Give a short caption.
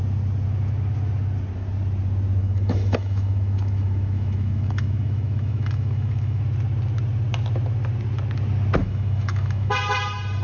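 A Ford F-150's 3.5L twin-turbo V6 idling with a steady low hum.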